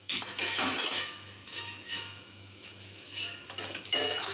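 Stainless steel plate (thali) clanking and ringing as it is handled and set on the counter, with sharp metallic knocks about a third of a second in, about a second in, and again near the end.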